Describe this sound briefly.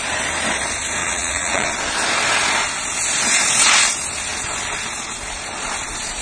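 Oxy-fuel cutting torch flame hissing steadily as it heats a steel twist drill bit toward red heat for hardening.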